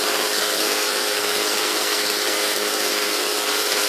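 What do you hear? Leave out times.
Machine running steadily: a low hum made of a few fixed pitches over an even hiss, with no change in speed.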